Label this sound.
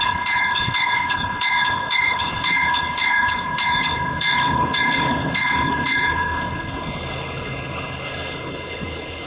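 crossing bell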